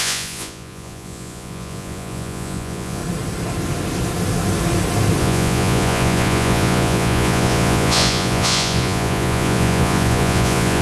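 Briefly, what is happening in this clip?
TRUMPF LiftMaster Compact sheet loader working its suction-cup frame over the laser cutter's pallet.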